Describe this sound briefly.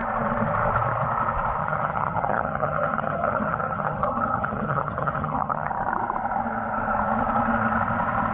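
Steady underwater noise heard through a waterproof camera housing: a constant, muffled hum with a low steady tone under it and no breaks.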